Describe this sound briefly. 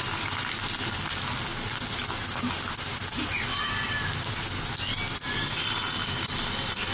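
Fish-roe fritter batter sizzling as it deep-fries in hot mustard and refined oil in a kadai.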